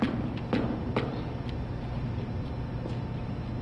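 Hard objects striking concrete pavement: a few sharp knocks in the first second and a half and another near the end, over a steady low hum.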